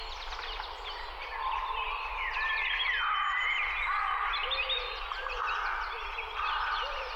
I made a similar recording in the same spot a year ago and wanted to compare the two bearing in mind the C19 lockdown. There are hardly any planes and the roads are a lot quieter. Sony M10
South East, England, United Kingdom, 25 April 2020, ~05:00